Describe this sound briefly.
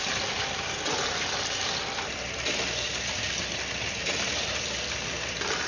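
Battery-powered Plarail toy train and Tomica highway toy course running.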